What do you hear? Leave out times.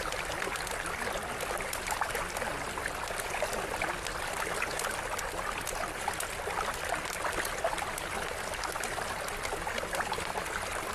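Steady sound of running water, like a trickling stream, with small ticks scattered through it.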